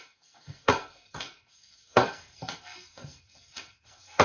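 A quick, uneven series of about eight sharp knocks and pops: foam Nerf balls being fired from toy blasters and bouncing off the floor, walls and furniture.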